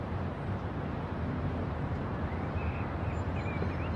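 Outdoor ambience: steady wind noise, with a few faint bird chirps from about two seconds in.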